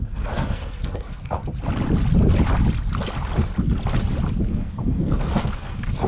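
Wind gusting on the microphone over shallow lake water. Scattered small splashes come from a man wading and throwing a cast net.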